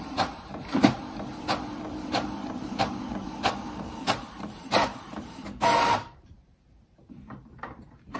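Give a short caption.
Epson EcoTank ET-3850 inkjet all-in-one making a colour copy from its document feeder.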